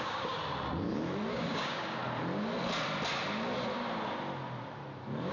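Porsche 718 Boxster GTS 2.5-litre turbocharged flat-four, fitted with a modified exhaust and an ECU tune, revved repeatedly in neutral: about six quick blips, each rising and falling, with sharp exhaust pops and crackles on some of the lifts.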